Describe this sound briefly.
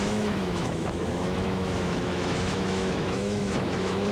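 ATV engine running steadily while riding, its pitch rising and falling slightly with the throttle, over a constant rush of wind and tyre noise on a gravel and snow trail.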